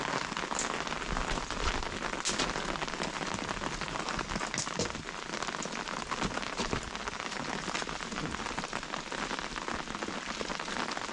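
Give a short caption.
Steady rain falling.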